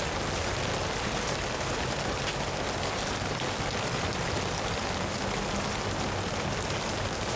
Sound effects > Natural elements and explosions
Rain falling on a porch. Large raindrops dripping. Rain is medium-hard. Recorded with the AT875R Stereo microphone on a Zoom H6